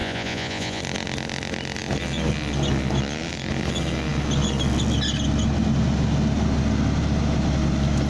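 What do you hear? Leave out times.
Sany SY55C mini excavator's Isuzu 4JG1 four-cylinder diesel running steadily.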